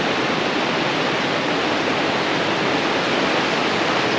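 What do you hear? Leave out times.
Whitewater of a rocky river rushing steadily.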